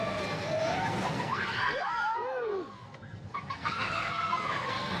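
Several riders screaming and whooping, their voices rising and falling and overlapping, over the steady rumble of a mine-train roller coaster running on its track. The whole thing dips briefly a little past the middle, then the screaming comes back.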